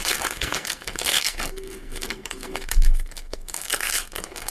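Foil wrapper of a 1997 Bowman's Best basketball card pack crinkling in irregular bursts as it is peeled open and the cards are slid out. There is a dull thump about three seconds in.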